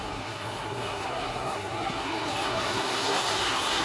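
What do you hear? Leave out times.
JetCat P-220RXi model jet turbine of a large scale Fiat G91 flying past: a steady high-pitched turbine whine over a rushing jet roar.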